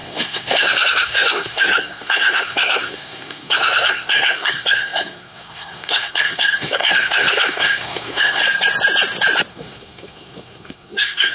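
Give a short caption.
An animal calling again and again in short runs of high, pitched notes, with pauses between the runs, over light crackling and clicking.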